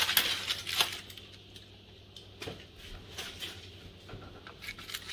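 Loose aluminium foil being pulled off a roasting pan, crinkling for about the first second, then light metallic clinks and taps.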